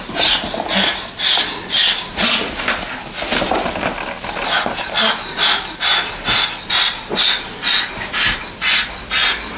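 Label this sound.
cockatoo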